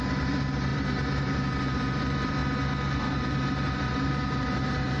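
Survey ship's engine machinery running: a steady, loud low drone with several constant higher whines over it.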